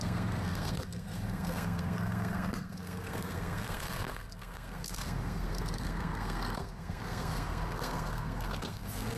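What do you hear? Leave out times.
A box cutter scraping and snapping through the stitched seam of a woven-plastic sack bale, making sharp clicks and rasps over a steady low hum.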